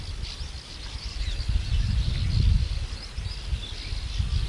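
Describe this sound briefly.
Wind buffeting the microphone in gusts, with faint bird chirps in the background.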